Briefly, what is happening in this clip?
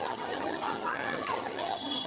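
Several people talking at once: overlapping chatter of a small crowd.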